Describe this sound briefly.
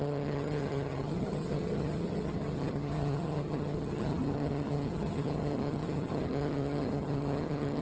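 C5 Corvette Z06's LS6 V8 at race pace, heard from inside the cabin: loud, its pitch climbing under acceleration and dropping back several times as the car works through the corners.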